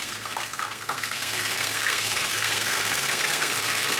Soundscapes > Indoors
Filling a tub at Apollo Hydrotherapy Municipal Baths in Ikaria, Greece. Recorded using a Zoom H2essential recorder.